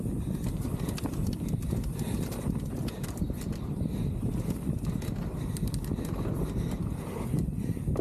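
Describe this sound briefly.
Mountain bike ridden fast on a dirt trail, heard from a camera on the rider: a steady low rush of wind and tyre noise on the microphone, with the frequent clicking and clattering of the bike rattling over the bumps.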